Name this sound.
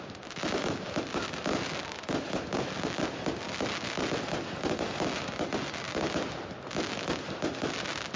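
fireworks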